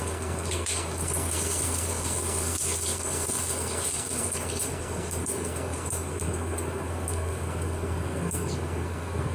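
Whole spices (cumin, dried red chillies, bay leaf, cardamom, cloves, cinnamon) sizzling in hot oil in a kadhai for a tadka, with scattered sharp pops and crackles over a low steady hum.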